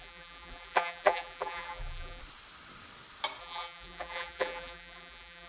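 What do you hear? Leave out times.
Kitchen knife chopping green chile on a plastic cutting board.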